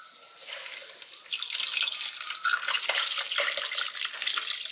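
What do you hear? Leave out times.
Braising liquid with chunks of vegetables poured from a pot through a mesh strainer into a bowl, splashing and pattering into the sieve.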